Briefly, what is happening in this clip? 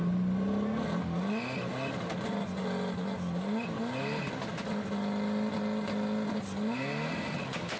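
An engine running loud, its pitch rising and falling again and again as the throttle is blipped and released.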